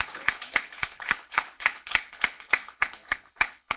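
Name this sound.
clapping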